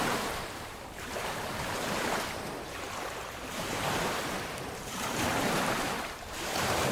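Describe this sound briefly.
Sea surf: waves washing in and draining back.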